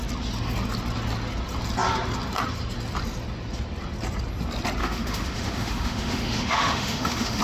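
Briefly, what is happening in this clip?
Steady low hum of city street traffic, with a few short knocks or clatters.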